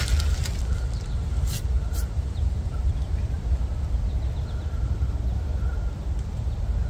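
Steady low rumble of an air compressor pumping up a tractor's rear tire, with a few sharp clicks.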